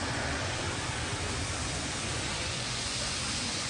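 Boeing 787 jet engines at taxi power, a steady rushing noise with a low rumble underneath.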